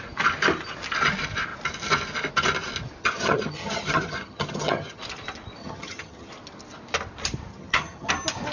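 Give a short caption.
Nut kernels being crushed by hand with a stone in a metal pan, along with shells being picked over: a long run of sharp clicks, knocks and cracks with short pauses.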